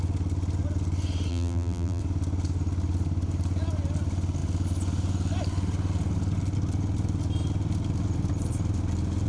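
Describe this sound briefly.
A group of motorcycles running steadily at low speed close by, their engines making a continuous drone, with a few faint sharp ticks over it.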